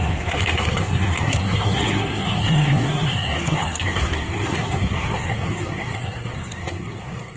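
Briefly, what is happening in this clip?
Water trickling in a shallow stream, with scattered small splashes and drips.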